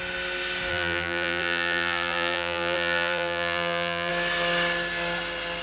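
Electric RC scale Bo 105 model helicopter, driven by a Hacker 12S electric motor, flying past: a steady whine from the motor and gearing over the swish of the rotor blades. It gets louder from about half a second in as the model passes close, then eases off near the end.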